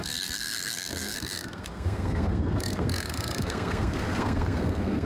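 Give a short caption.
A fishing reel's drag buzzing in spurts as a hooked fish pulls line off near the boat.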